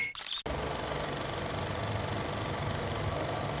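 A short sharp burst about half a second in, then a steady low hum with a faint hiss, unchanging and machine-like.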